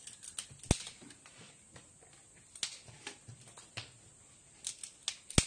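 Dry firewood sticks snapping and cracking as they are broken by hand: a run of irregular sharp cracks, with two loud snaps about a second in and near the end.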